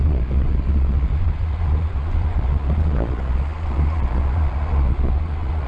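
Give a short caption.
Car engine and road noise heard from inside the cabin while driving.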